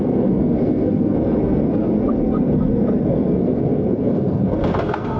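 Loud rush of wind over the microphone mixed with the rumble of an inverted roller coaster train running along its steel track. About four and a half seconds in, sharp clanks and a squeal begin.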